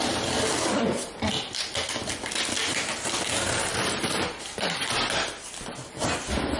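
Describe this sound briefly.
A large cardboard shipping box being cut open with scissors and unpacked: irregular clicks, scrapes and rustles of blades on tape and cardboard and of packaging being handled.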